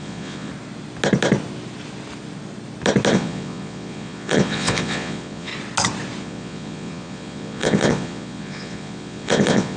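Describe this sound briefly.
Computer mouse clicking.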